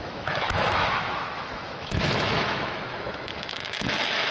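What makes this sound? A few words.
fireworks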